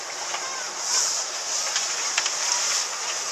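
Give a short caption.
Small motorboat running fast across choppy water: a steady rush of wind and spray, with a few sharp knocks.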